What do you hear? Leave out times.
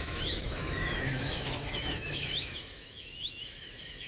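Birdsong ambience: many birds chirping and calling over one another in short rising and falling whistles.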